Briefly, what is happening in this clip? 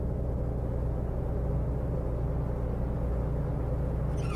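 Chevrolet SUV's engine running steadily as the car pulls in and idles, with a few short sharp knocks along the way.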